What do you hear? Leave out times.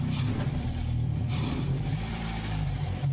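Freshly restored Austin-Healey four-cylinder engine with twin carburettors running after its first start.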